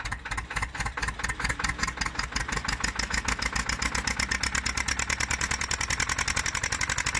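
Old diesel tractor engine, just started by hand crank, chugging in evenly spaced beats that quicken and grow louder as it picks up speed.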